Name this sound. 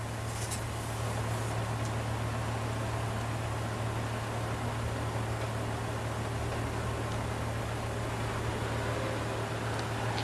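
car engine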